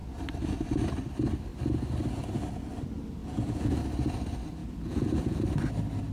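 Handling noise picked up by the built-in microphones of a Canon EOS Rebel SL2/200D: irregular low thumps and rubbing from hands moving and touching close to the camera on a car dashboard, with a cluster of thumps near the end.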